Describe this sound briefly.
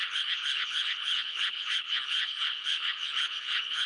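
A dense chorus of many frogs calling at once: a continuous fast chatter of overlapping croaks that keeps going steadily without a break.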